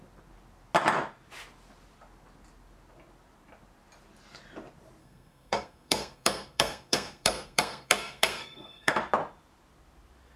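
Hammer tapping a new bearing into a Look Keo 2 Max pedal. A few separate knocks come first, then a quick even run of about a dozen light strikes, roughly three a second, to drive the bearing home.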